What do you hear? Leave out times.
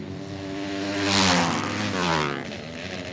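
Ice-racing motorcycles on studded tyres, engines revving hard as they race past through the turns.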